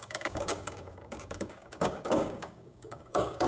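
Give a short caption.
BMW E46 plastic kidney grille and its clips being pried and pulled out of the bonnet by hand and with a screwdriver: clusters of sharp plastic clicks, snaps and short scraping rattles, with brief pauses between them.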